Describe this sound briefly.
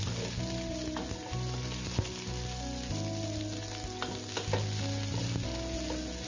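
Sliced onions sizzling in hot cooking oil in a pot.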